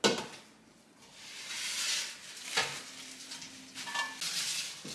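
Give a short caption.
Whole napa cabbages in plastic bags being handled and set down on a kitchen counter: plastic crinkling and rustling, with several knocks and a short metallic ring from a stainless bowl.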